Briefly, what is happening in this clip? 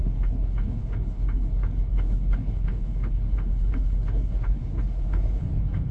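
Semi-truck cab interior while driving on a snow-covered highway.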